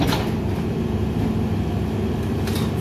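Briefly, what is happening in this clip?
Single-axle International MV garbage truck's diesel engine idling steadily, with occasional sharp clanks and knocks at the rear hopper.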